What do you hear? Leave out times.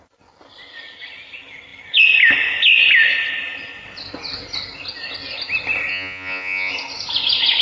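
Songbirds singing.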